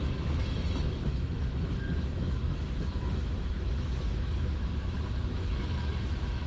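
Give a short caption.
Freight cars of a CN manifest train rolling past on the rails: covered hoppers and boxcars making a steady, loud rumble of wheels on track.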